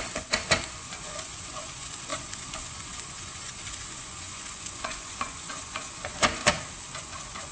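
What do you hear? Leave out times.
Minced beef filling sizzling steadily in a pan as it stews, with a few sharp clicks of the stirring spoon against the pan.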